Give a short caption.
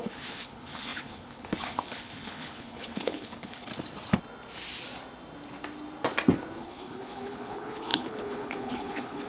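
Vinyl LP jackets being flipped through and handled: cardboard sleeves knocking against each other, with papery sliding swishes. Later a steady low hum comes in, rising slightly before it holds.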